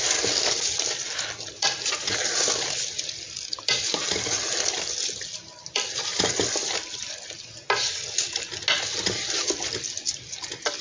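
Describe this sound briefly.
A wooden spoon stirring rice into hot, steaming broth in a large metal pot, the liquid sizzling.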